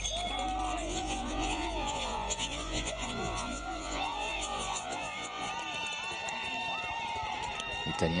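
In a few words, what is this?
starting gun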